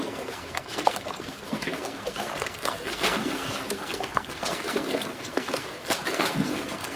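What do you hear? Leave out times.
Lake water lapping against shoreline rocks: a continuous run of small, irregular splashes.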